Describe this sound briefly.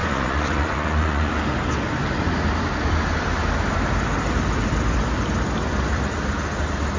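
Road traffic: cars and SUVs driving past on a multi-lane street, a steady tyre-and-engine rush over a constant low engine hum.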